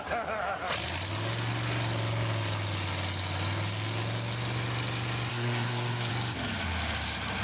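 Tractor engine picking up about half a second in and running hard at a steady high pitch, then dropping to a lower pitch about six seconds in.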